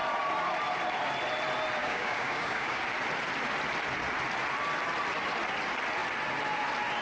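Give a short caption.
A large theatre audience applauding steadily throughout, with scattered cheers and whoops rising above the clapping.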